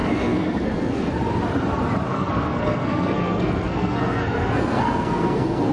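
The Incredible Hulk Coaster, a steel roller coaster, running its train along the track overhead: a loud, steady roar.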